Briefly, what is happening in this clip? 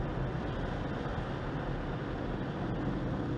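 Automatic car wash running: a steady hiss of spraying water.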